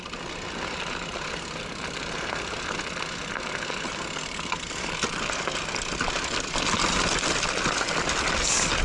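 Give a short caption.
Mountain bike riding on a dirt trail: a steady rush of wind on the microphone and tyres rolling over dirt, growing louder as speed builds, with scattered sharp clicks and knocks from rocks and the bike rattling.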